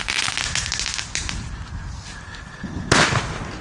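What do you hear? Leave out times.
A small consumer firework battery going off.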